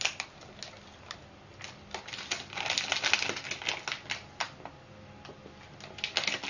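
Plastic protein-bar wrapper crinkling as it is opened and handled: irregular crackles and sharp clicks in several bursts with quieter gaps between.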